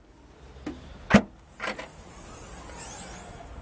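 Hatchback tailgate of a Vauxhall Corsa being opened: a sharp click of the boot release about a third of the way in, a softer knock half a second later, then a steady low rustling noise as the lid rises.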